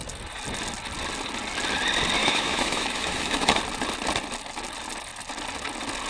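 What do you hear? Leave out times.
Small electric 4x4 RC car heard from on board as it drives over rough ground.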